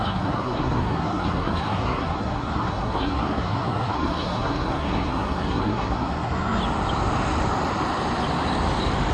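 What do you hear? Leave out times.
Steady rumble and hiss of road traffic throughout.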